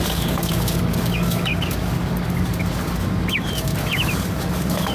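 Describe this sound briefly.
A brood of ducklings peeping: many short, high cheeps scattered throughout over a low steady hum.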